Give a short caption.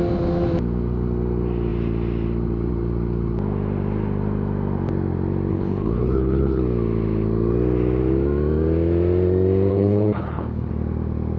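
Kawasaki ZX-6R sport bike's inline-four engine heard from the bike.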